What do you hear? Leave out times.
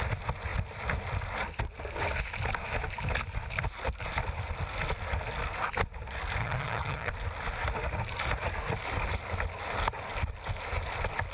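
Water rushing and splashing past a kiteboard as it planes over chop, with wind buffeting the board-mounted camera's microphone: a continuous loud rush of noise.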